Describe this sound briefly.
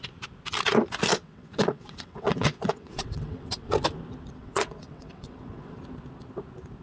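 Hand work on a small model car: scattered clicks, taps and short scrapes of small parts being handled, at irregular intervals.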